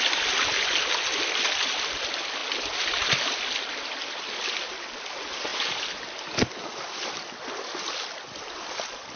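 Shallow stream rushing steadily over and around volcanic rocks, a little louder in the first half. A sharp click about six and a half seconds in.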